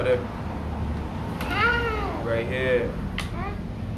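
A toddler's high-pitched wordless vocalising: a few short squeals and babbles that rise and fall in pitch, the longest about two seconds in.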